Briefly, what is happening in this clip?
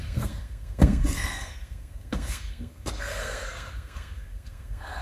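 Hard breathing, with sighs and gasps, from an athlete tiring during wall handstand push-ups. A few sharp thumps of body and feet against the wall and floor.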